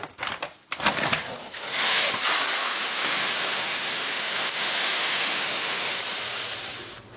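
A plastic bag of silica-crystal cat litter rustles and crinkles as it is handled. Then the crystals pour steadily into a plastic litter pan with an even hiss for about five seconds, tailing off near the end.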